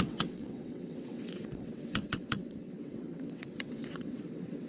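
A spoon clinking against a cooking pot while risotto is stirred: sharp metallic taps in short groups, two near the start and three about two seconds in, over a steady low rumble.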